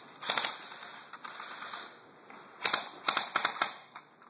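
Airsoft rifles firing short bursts of rapid clicking shots, about half a second in and again around two and a half seconds in, with a few single clicks between.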